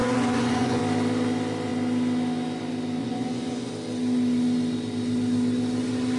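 Commercial lawn mower's engine running steadily while mowing, moving past and away from the microphone; it eases off a little partway through, then comes back up.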